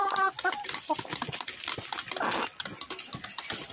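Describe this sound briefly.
Free-range hens clucking in short calls close by, among many sharp clicks and rustles from birds pecking, scratching and flapping around the microphone.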